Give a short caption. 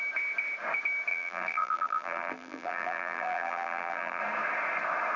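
Shortwave receiver audio from an Icom IC-PCR1000 in CW mode on the 40-metre amateur band: Morse code tones over receiver hiss.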